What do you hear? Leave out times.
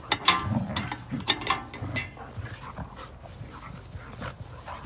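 Dogs play-fighting.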